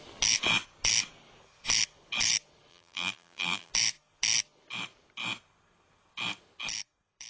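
Corncrake calling: a series of short dry rasps, often in pairs, about two a second, that stop shortly before the end.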